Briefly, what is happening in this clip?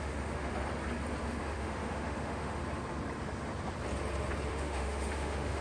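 Heavy earthmoving machinery at work: large diesel engines running with a deep, steady rumble under a noisy mechanical clatter.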